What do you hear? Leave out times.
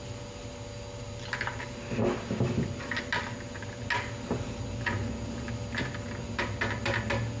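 Irregular small plastic clicks and ticks from a Lego model garbage truck being handled and worked by hand.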